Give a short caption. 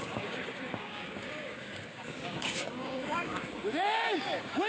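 People shouting during a rugby run and tackle.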